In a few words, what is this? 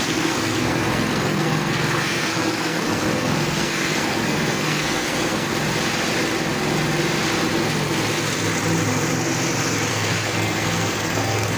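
chopper machine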